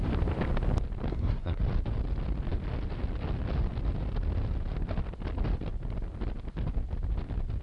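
Wind buffeting a camcorder microphone: a loud, rough, uneven rumble that gusts irregularly.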